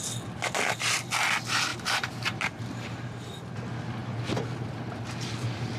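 Spatula scraping and stirring raw kale leaves in a non-stick frying pan: a quick run of about eight scrapes and rustles that stops before the halfway mark, over a steady low hum.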